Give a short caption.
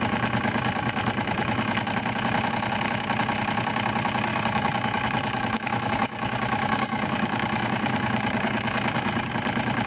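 Jensen Twin-25 twin-cylinder model steam engine chugging along steadily at low speed, with a fast, even beat. It runs slowly because the electric boiler's heater is turned down to about 90 volts, so the steam supply is low.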